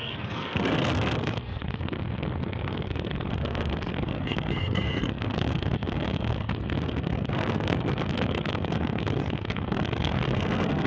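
Wind buffeting the phone's microphone, with the steady rumble of a moving road vehicle underneath, heard from a rider sitting out in the open.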